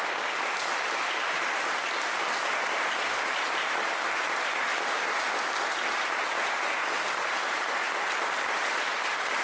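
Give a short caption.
Concert audience applauding, steady and sustained.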